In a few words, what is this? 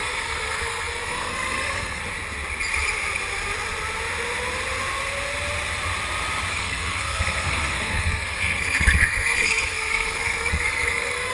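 go-kart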